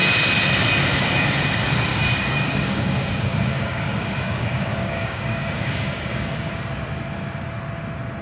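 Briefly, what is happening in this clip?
Airbus A330-900neo's Rolls-Royce Trent 7000 turbofans as the airliner rolls past on the runway.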